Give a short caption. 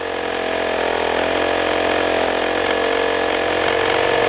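CRRC GP 26R, a 26 cc two-stroke petrol model-aircraft engine, turning a wooden propeller.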